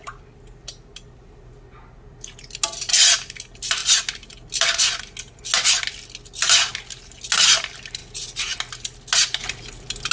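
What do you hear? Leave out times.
A spring whisk clinking and scraping in a glass bowl of beaten eggs.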